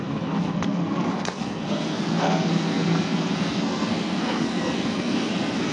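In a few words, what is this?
plastic wrap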